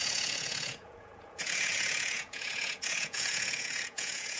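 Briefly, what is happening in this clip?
Turning tool cutting a spinning wood blank on a lathe: a steady, hissing scrape of shavings peeling off the wood, broken again and again by brief breaks.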